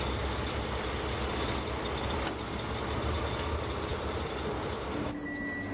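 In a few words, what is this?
vehicle engine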